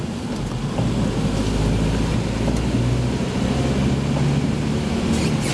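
Engine and road noise heard from inside a moving car's cabin: a steady low rumble with an engine hum.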